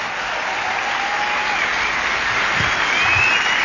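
Concert audience applauding steadily.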